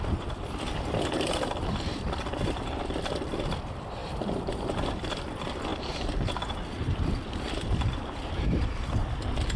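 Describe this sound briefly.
Mountain bike ridden down a dirt forest singletrack, heard from on the bike: tyres rolling over dirt and leaf litter.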